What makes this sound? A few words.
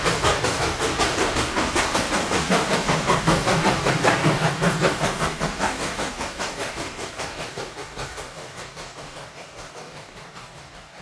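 steam locomotive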